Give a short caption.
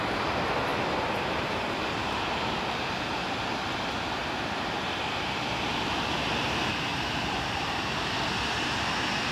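Lufthansa Airbus A380's four Rolls-Royce Trent 900 turbofans running at low power as the jet rolls slowly on the runway.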